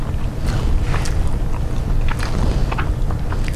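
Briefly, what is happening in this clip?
Close-miked chewing of mussels, with scattered small clicks and smacks as mussel shells are picked from the tray.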